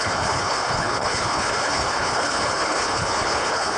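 Steady rushing of a flowing creek, an even wash of water sound with no breaks.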